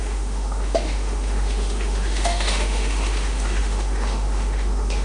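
Pot of chicken broth heating on a gas hob and coming up to the boil: a steady watery hiss with a few faint clicks.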